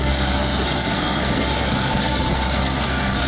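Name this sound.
tractor engine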